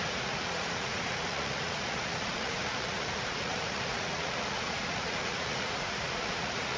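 Flooded river in spate rushing over boulders: a steady, unbroken noise of turbulent white water.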